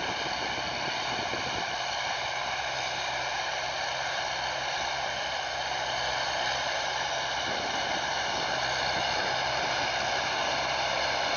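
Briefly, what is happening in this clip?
Steady machine running noise: a low engine hum under a high whine.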